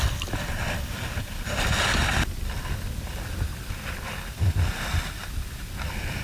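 A splash as a released summer flounder hits the water beside a kayak, followed by wind buffeting the microphone and a few low thumps of handling against the kayak hull.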